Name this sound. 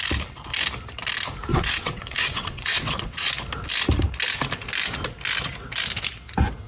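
ratchet wrench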